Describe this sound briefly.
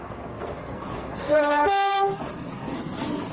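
Warship-class diesel-hydraulic locomotive running.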